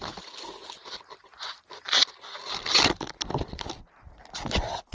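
Irregular crunching and rustling of dry fallen beech leaves underfoot, with a few dull knocks near the end.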